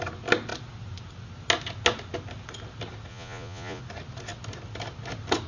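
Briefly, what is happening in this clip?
Irregular sharp clicks and taps of a small screwdriver and hand tools working the hinge screws and parts of a laptop display assembly, over a steady low hum.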